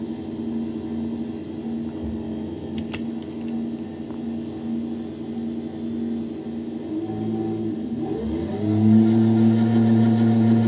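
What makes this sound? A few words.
milling machine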